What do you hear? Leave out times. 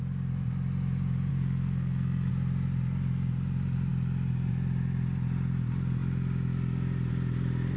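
2014 Yamaha R6's inline-four engine idling steadily through a Two Brothers Black Series aftermarket exhaust.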